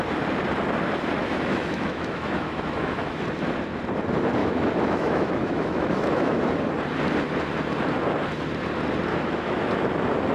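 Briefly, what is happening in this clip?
Racing kart engine running at speed through laps, heard from an onboard camera with wind rushing over the microphone and covering much of the engine.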